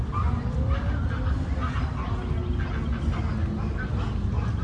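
A group of waterfowl at a lake calling, with many short calls overlapping throughout, over a steady low rumble.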